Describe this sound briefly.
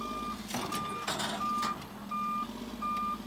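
Caterpillar D6R bulldozer reversing off the back of a lowboy trailer: its backup alarm beeps steadily over the diesel engine running. Repeated loud metal clanks come from the steel tracks on the trailer deck.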